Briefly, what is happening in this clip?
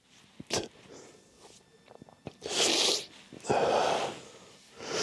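A man crying.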